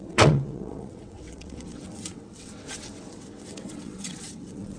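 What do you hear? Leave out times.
Small metallic clicks and knocks from hands fitting an accelerator cable's end nipple onto a car's throttle linkage.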